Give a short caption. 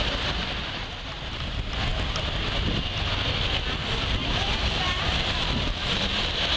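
Dense downtown street traffic: city buses, cars and motorcycles running through a busy intersection, giving a loud, steady mix of engine and tyre noise.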